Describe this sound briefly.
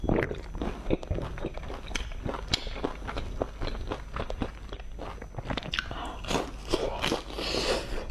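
Close-up sound of a person biting into and chewing crisp-crusted fried cakes: repeated crunchy, crackling bites and chewing.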